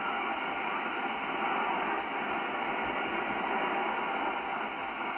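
Steady FM receiver static from the Yaesu FT-847 transceiver's speaker: an even rushing hiss with no station coming through on the satellite downlink. It sounds narrow and radio-like, with nothing above the voice range.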